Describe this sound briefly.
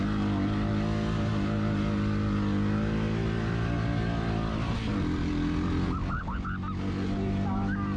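Honda ATV engine running steadily while riding along a trail, heard from the rider's seat, its pitch rising and falling a little with the throttle.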